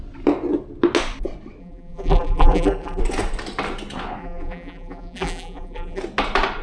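Mechanical handling noise as a road bike's wheel is taken off: irregular clicks, knocks and clatter of metal parts. The busiest stretch comes a couple of seconds in, and a longer rustling scrape follows near the end.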